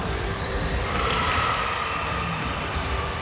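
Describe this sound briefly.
Volleyballs being hit and bouncing on a hardwood gym floor, with voices around the gym.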